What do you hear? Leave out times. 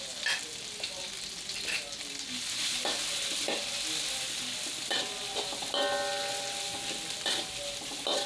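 Chillies, dried anchovies, garlic and shallots sizzling in oil in a steel wok, stirred and scraped with a metal spatula that clicks against the pan. Several of the harder strikes leave the wok ringing briefly.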